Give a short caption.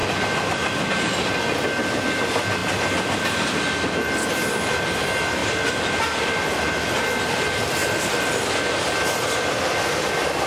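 Double-stack container train rolling past: a steady loud rumble and clatter of the well cars' wheels on the rails, with a thin steady high whine running through it.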